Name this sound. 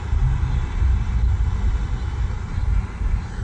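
wind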